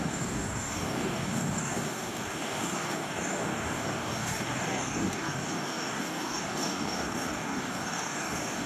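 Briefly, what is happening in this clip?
Busy road traffic: cars and vans passing on a multi-lane city road in a steady wash of engine and tyre noise.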